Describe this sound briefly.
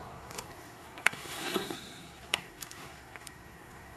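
Small metal hand tools clicking and tapping, with faint scraping, as broken display glass is picked out of a phone's frame.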